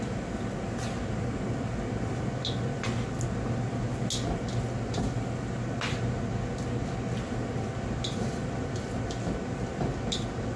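Wooden chopsticks tossing cellophane noodles in a large stainless steel bowl: scattered sharp clicks and taps as the sticks knock the metal, about ten in all, the loudest about five and a half seconds in, over a steady background hum.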